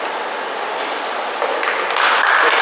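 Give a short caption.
A pool shot.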